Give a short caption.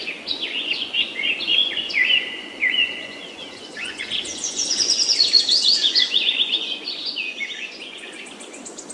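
Birdsong: several birds chirping and warbling.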